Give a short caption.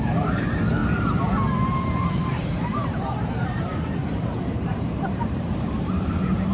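Vekoma SLC suspended looping roller coaster train running through its track elements: a steady low rumble, with riders' yells rising and falling over it.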